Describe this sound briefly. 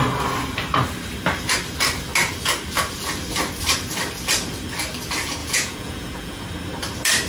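Wooden pepper mill grinding black peppercorns.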